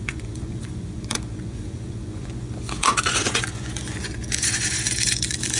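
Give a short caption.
Small containers being handled over a slime tray.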